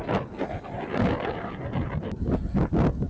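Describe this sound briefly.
Wind buffeting the microphone in gusts over the rush of water along the hull and wake of a Montgomery 17 sailboat under sail.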